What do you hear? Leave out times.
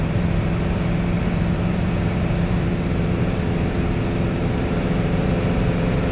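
Single-engine piston airplane's engine and propeller droning steadily in cruise, heard from inside the cockpit.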